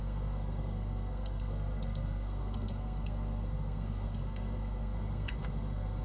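Scattered clicks of a computer mouse and keyboard, several in quick pairs, over a steady low hum.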